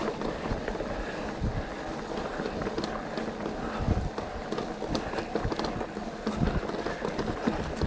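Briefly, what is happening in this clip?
Mountain bike riding down a dirt forest trail. Tyres rumble over the ground, wind buffets the microphone, and there are frequent short knocks and rattles from the bike over bumps.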